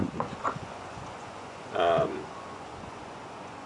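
A quick run of small clicks in the first second as a cooler's threaded plastic drain plug is worked loose by hand.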